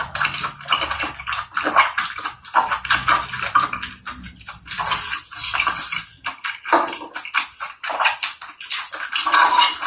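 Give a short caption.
Close-miked mukbang eating sounds: wet chewing and slurping, with irregular sharp clicks and crackles from mouth and utensils that come in louder clusters.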